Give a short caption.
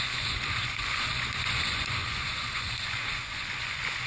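Windsurf board sailing fast over choppy water: a steady rush of water and wind with a low rumble, broken by scattered sharp taps and slaps as the board hits the chop.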